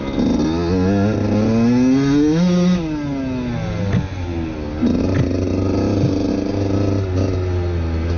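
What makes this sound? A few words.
motorcycle engine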